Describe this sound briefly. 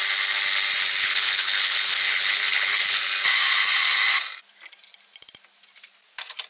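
Electric drill with a twist bit boring through a steel hinge strap.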